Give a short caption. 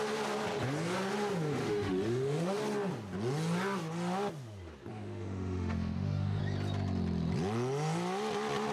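UTV engines revving hard on a steep dirt hill climb. The pitch surges up and falls back again and again with each stab of the throttle.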